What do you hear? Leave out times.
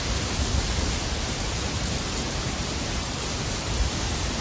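Open fire of burning clothing and wood: a steady rushing hiss of flames with a few faint crackles, over an uneven low rumble like wind on the microphone.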